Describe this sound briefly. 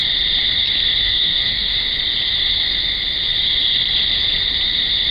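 Steady night chorus of insects such as crickets, a faint unbroken high trill with no other distinct event.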